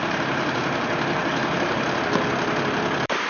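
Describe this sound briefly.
Engine and road traffic noise.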